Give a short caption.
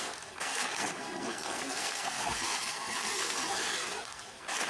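Heavy splashing and churning water as a kayak flips end over end and slaps down in a small pool.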